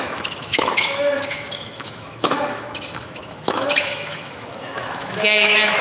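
Tennis rally: a ball struck back and forth with rackets, four or five sharp hits a second or so apart. Crowd applause rises near the end as the point is won.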